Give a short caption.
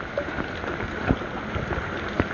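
Steady rain falling, with many separate drops striking close by.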